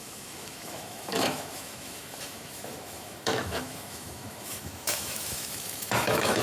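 Food sizzling in a pan on the stove while a utensil stirs and scrapes in it, with several sharp clatters against the pan near the end.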